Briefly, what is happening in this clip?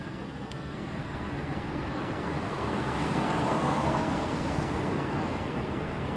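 Freeway traffic rushing past.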